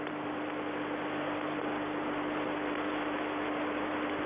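Steady hiss with a constant low hum and a few faint ticks: the background noise of an old off-air television recording of a cricket broadcast.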